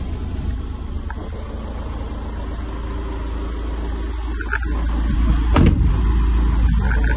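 A van's cab door slams shut with one sharp thud about five and a half seconds in, over a steady low rumble.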